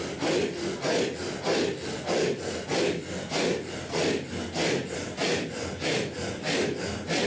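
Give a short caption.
A large group of men chanting a Sufi breath dhikr in unison.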